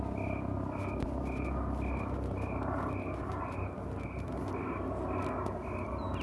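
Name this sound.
helicopter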